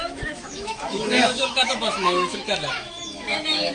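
A group of people talking over one another, several voices at once with no single speaker standing out.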